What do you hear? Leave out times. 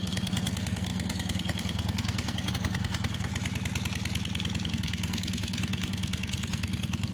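16 hp diesel engine running steadily, its exhaust beating in a fast, even rhythm.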